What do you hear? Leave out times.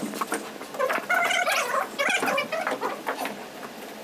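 A Murrah buffalo bull being roped and forced down onto its knees for hoof trimming.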